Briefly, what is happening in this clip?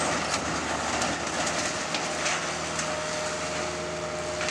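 Bobcat 753 skid-steer loader's diesel engine running steadily under load while it tears through a wooden shed, with repeated cracking and splintering of boards and timber.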